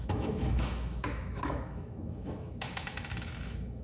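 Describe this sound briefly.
Small plastic dollhouse toys being handled and moved: scattered sharp clicks and taps.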